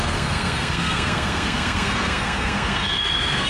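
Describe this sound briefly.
Steady road traffic passing close by: cars, auto-rickshaws and motorcycles, with engine and tyre noise.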